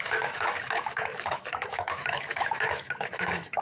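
A spoon stirring thick tomato-paste sauce in a stainless steel bowl: quick, irregular scraping and clinking against the metal without a break.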